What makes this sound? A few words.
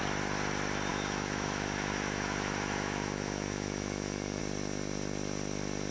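engine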